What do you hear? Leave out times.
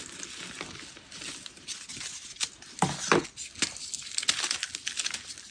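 Hands squeezing and crushing blocks of gym chalk into powder: crispy, powdery crunching and crumbling with a rapid crackle of small clicks as chunks break apart, in uneven squeezes with a few louder crunches.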